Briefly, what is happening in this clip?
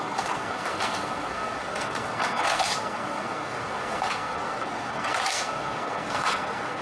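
Paintball revolver being drawn out of a hip holster and pushed back in, over and over.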